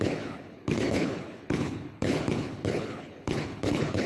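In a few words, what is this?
fireworks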